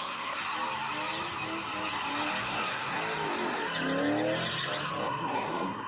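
All-stock 2002 Chevy Silverado 1500's 4.8-litre V8 revving hard as it spins donuts, its pitch climbing again and again, over the hiss of the rear tyres spinning on wet pavement.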